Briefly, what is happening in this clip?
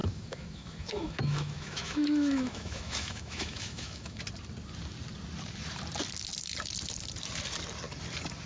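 Mostly quiet.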